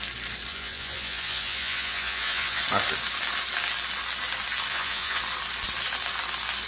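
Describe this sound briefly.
Corn tortillas soaked in birria consommé sizzling and frying in a hot skillet, a steady hiss of fat and broth.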